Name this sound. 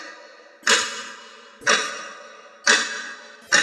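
clock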